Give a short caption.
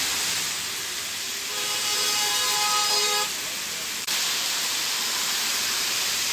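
Heavy rain pouring onto a street, with vehicles passing through the water.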